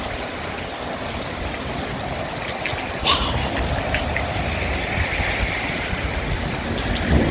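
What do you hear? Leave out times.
Steady rain falling.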